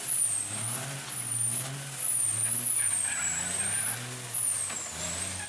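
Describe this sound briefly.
Diesel semi-truck tractor revving hard again and again during a burnout, its engine note rising and falling over and over. A high wavering whine rides over the revs for much of the time.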